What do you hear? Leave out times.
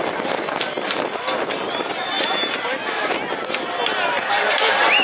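Many people's voices talking and shouting over one another outdoors, none clear enough to make out, with a few sharp claps or knocks.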